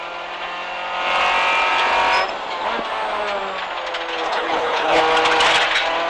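Honda Civic rally car's swapped B16A 1.6-litre DOHC VTEC four-cylinder engine pulling hard, heard from inside the cabin at speed. The engine note dips about two and a half seconds in, with a click soon after, then builds again.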